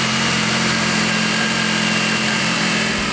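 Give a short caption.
South Bend lathe running steadily while a drill bit mills a slot into an aluminum bar.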